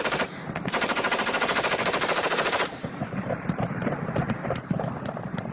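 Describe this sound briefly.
Heavy automatic gunfire from machine guns and automatic rifles.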